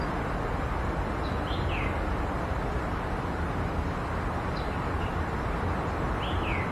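Steady outdoor background noise with a low rumble, and a bird giving short falling chirps, most clearly about one and a half seconds in and again near the end.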